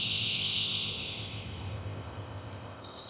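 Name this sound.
birdsong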